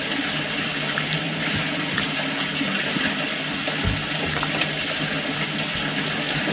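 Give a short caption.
Red fox eating from a metal tray: faint clicks and smacks of chewing over a steady hiss and low hum.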